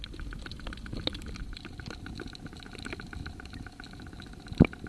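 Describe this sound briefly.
Water sounds picked up by a snorkeler's camera moving underwater and at the surface: sloshing and bubbling, with frequent small clicks and crackles. A few sharp knocks stand out.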